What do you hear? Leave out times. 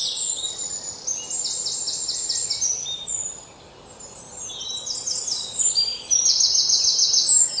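Wild birds chirping and trilling in repeated short, high-pitched bursts over a faint outdoor background.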